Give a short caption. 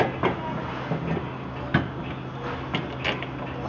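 Metal parts of a big brake caliper kit clinking and knocking as the caliper and its bolts are handled and fitted over the brake rotor: a handful of sharp, irregular clicks.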